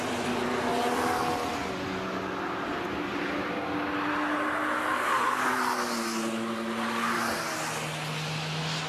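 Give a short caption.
A string of cars being driven hard through a corner, passing close one after another. Their engines rev up and down in pitch as they accelerate and change gear, with the sound swelling as each car goes by.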